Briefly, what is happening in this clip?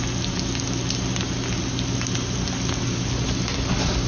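Pizza rolls sizzling faintly on a baking sheet, with scattered small crackles and pops where cheese has leaked out onto the pan. A low steady hum runs underneath.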